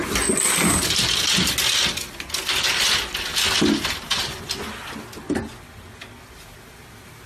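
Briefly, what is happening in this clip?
A few knocks and rattles.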